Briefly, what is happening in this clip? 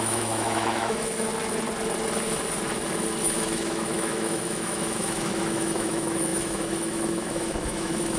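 Military helicopter running close by: a steady high turbine whine over rotor and engine noise.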